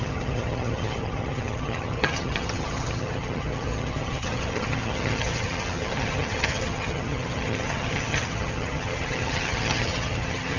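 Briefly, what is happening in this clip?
Julienned raw potato strips sizzling in oil in a wok while a wooden spatula stirs and tosses them, with a few light scrapes against the pan, over a steady low hum.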